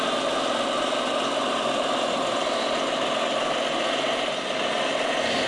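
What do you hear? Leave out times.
Scale RC model MAN 6x6 dump truck driving over sand, its running sound steady and engine-like.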